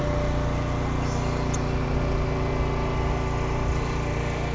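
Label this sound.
engine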